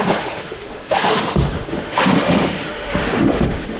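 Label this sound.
kayak paddle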